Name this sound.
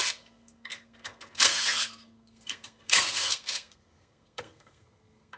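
power driver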